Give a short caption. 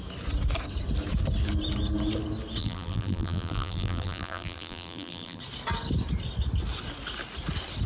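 Dry raffia rustling and a small plastic pot being handled, with irregular soft bumps and scrapes, while birds chirp in the background.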